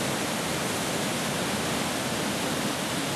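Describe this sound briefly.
Large waterfall on the Athabasca River: heavy whitewater pouring over the falls and into a narrow rock gorge, a steady, dense rush of water noise with no pauses.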